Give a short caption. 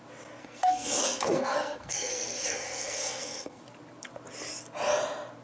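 A woman's hissing mouth breaths and gasps, from the mouth burn of an extremely spicy chili-coated peanut. The breaths come in separate bursts.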